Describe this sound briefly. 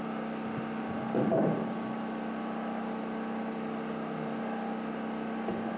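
Charred wooden stair treads being handled and set into a wooden stair frame, giving scattered knocks of wood on wood.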